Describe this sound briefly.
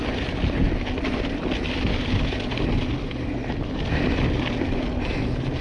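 Wind on the microphone and the steady rumble and rattle of a mountain bike rolling over a rough, stony dirt track, with scattered knocks from the bumps.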